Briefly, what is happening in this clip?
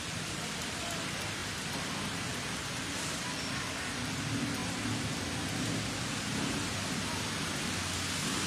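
Heavy rain on a flooded street: a steady hiss of rain and running floodwater, with a low rumble underneath from cars edging through the water.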